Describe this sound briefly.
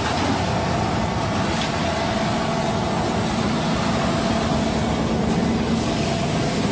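Concrete mixer pump running: a steady machine drone with a few constant tones.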